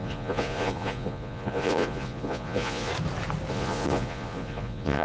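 Scattered footsteps, clothing rustle and light knocks of gear being handled, with a sharper knock about one and a half seconds in and another near the end.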